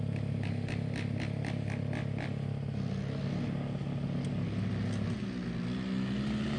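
ATV engines running: a steady low drone with a rapid string of sharp cracks a half to two and a half seconds in, then a quad's engine note rising and falling as it is blipped while riding past near the end.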